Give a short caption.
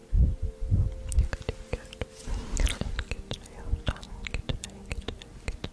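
Close-microphone ASMR trigger sounds.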